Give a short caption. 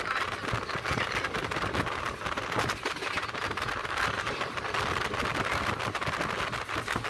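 Steady running noise of a moving passenger train heard from inside the carriage, mixed with wind at the open window and frequent clicks and clatter from the wheels on the track.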